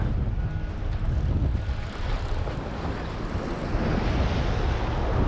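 Wind buffeting the microphone with a steady low rumble, and a small wave breaking and washing over the rocky reef from about three and a half seconds in.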